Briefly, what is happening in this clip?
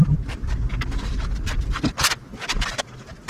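Scattered crinkling, rustling and light clicks and taps from a sheet of vinyl wrap and its backing paper being unrolled, smoothed and measured with a yardstick.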